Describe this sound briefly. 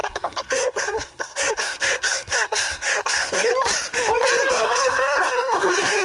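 Two men panting and laughing in short gasps as they run, with quick footsteps of Crocs and slippers slapping on an asphalt path.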